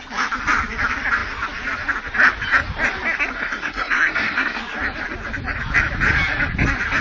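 A large flock of domestic ducks quacking steadily, many calls overlapping, as they crowd round to be fed.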